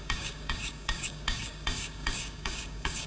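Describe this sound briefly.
A steel chisel's bevel rubbed back and forth on wet abrasive paper laid on a glass plate, sharpening the edge.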